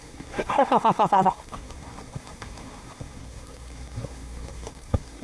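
A person laughing in a short burst of rapid pulses about half a second in, followed by faint rustling and a few light clicks.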